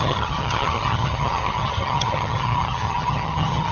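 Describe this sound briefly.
Mountain bike riding down a grassy, stony ridge trail: wind buffets the microphone while the tyres roll over dirt and stones and the bike rattles and clicks over bumps.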